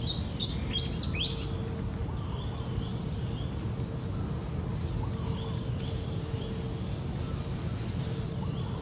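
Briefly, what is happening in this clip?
Small birds chirping in short high notes.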